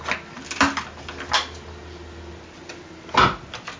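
Clicks and knocks from a new G388 chainsaw being handled and shifted on a wooden workbench, a few light clicks followed by one louder knock about three and a half seconds in.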